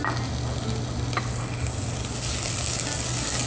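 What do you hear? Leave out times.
Chopped onion sizzling as it fries in hot olive oil in a red enamelled pot, being stirred with a spatula.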